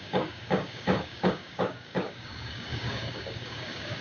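Industrial steam iron pressing a folded fabric waistband strip, with a steady hiss of steam. Over the first two seconds a quick, even run of knocks, about three a second, sounds, then stops, leaving the hiss.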